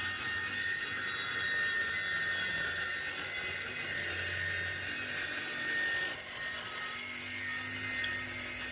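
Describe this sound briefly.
DeWalt cordless circular saw running steadily, its blade cutting through a sheet of plywood with a continuous high-pitched whine.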